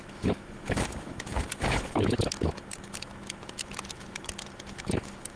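Tree supports snapping off a 3D-printed plastic mouse shell as they are broken away by hand: an irregular run of sharp plastic clicks and cracks, busiest about one and a half to two and a half seconds in.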